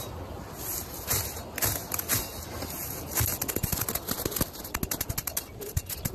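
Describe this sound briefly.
Machete hacking at weeds and soil.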